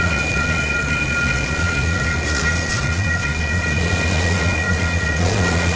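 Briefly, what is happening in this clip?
Freight train's autorack cars rolling past: a steady heavy rumble of steel wheels on rail. A grade-crossing bell rings steadily over it.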